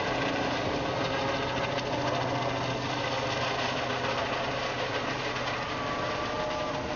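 Eurocopter EC135 air ambulance helicopter climbing away overhead: a steady rotor beat over turbine whine, slowly fading.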